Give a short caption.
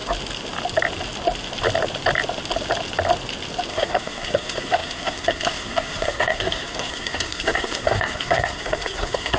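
Underwater sound of pebbles clacking and knocking against each other and the rock as a diver pulls stones away from an octopus den: a few sharp clicks early on.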